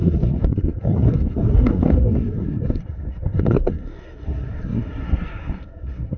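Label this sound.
wind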